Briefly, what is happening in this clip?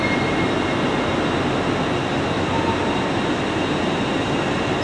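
LNER Azuma passenger train moving along the platform with a steady rumble.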